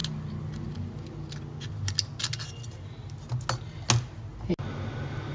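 Scattered light clicks and taps of a metal pry tool and fingers on an Oppo F1S's plastic frame and circuit board as the motherboard is pried loose and lifted out; the sharpest click comes a little after four seconds in.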